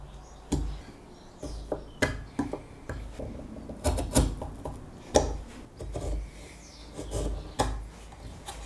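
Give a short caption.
Hand saw cutting dovetails in a board held in a vise, with long stretches of rasping back-and-forth strokes. Between the sawing, sharp separate knocks as a chisel chops out the waste between the tails.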